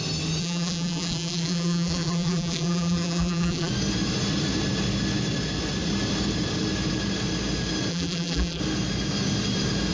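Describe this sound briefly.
Yak-42D's rear-mounted Lotarev D-36 turbofan heard from a cabin window seat right beside it, in the climb after takeoff: a harsh, loud, steady engine noise with a deep hum and a high fan whine. The whine sinks slowly in pitch.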